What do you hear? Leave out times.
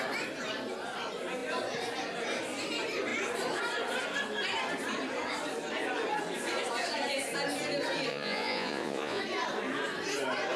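Indistinct chatter of a congregation, many people talking at once in a large room, with no single voice standing out.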